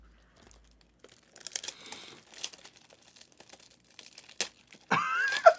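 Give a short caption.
Trading cards and their packaging being handled: intermittent rustling and crinkling with a couple of dull thumps as the cards are set down.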